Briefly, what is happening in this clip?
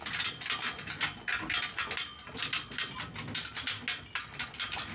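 Metal trace chains of a Clydesdale's cart harness jangling continuously, a dense run of clinks and rattles, as the horse pulls a small cart in shafts; the traces are noisy, knocking against the sides.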